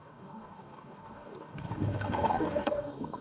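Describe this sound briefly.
Scuba diver's regulator exhaling, heard underwater.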